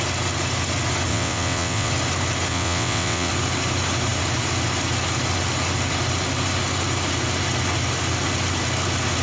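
Pickup truck's gasoline engine idling steadily in the open engine bay, running fairly smoothly at the moment, though it runs worse the warmer it gets.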